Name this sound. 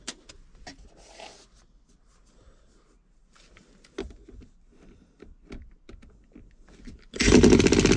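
impact driver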